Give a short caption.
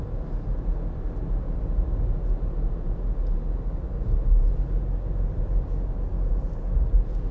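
Cabin noise of a 2012 Volkswagen up! on the move, heard from inside: its 1.0-litre three-cylinder engine running under light load with a steady low road and tyre rumble.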